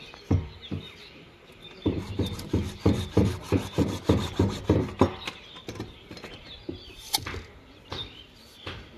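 A hand saw cutting a white plastic water pipe: about a dozen quick, even strokes, roughly four a second, starting about two seconds in, with a few single knocks and clicks before and after.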